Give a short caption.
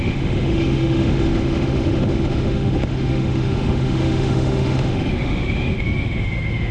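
TVS Apache RTR 200 4V's single-cylinder engine running steadily at cruising speed.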